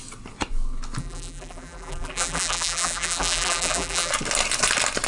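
Red foil wrapper of a Tim Hortons hockey card pack crinkling and tearing as it is ripped open by hand. A few light crackles at first, then dense crinkling from about one and a half seconds in.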